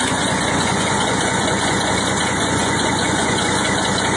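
Clark forklift engine running steadily at idle.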